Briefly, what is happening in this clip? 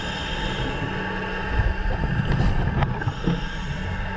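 Scuba diver breathing through a regulator underwater.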